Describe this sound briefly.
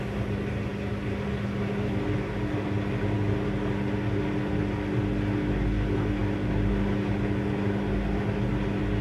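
Front-loading washing machine running: a steady motor hum with a few even tones over a low rumble from the turning drum.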